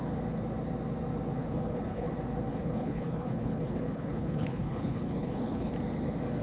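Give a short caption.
An engine running steadily: a constant drone with an even hum.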